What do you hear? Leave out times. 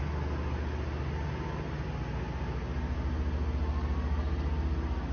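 Diesel engine of a Caterpillar M318D wheeled excavator (Cat C6.6 six-cylinder) running steadily with a low drone.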